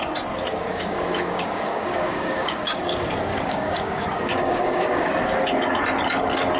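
Light aircraft engine and propeller, a Cessna 172S's four-cylinder Lycoming, droning as the plane goes around. It grows steadily louder from about halfway through. Faint ticks are scattered throughout.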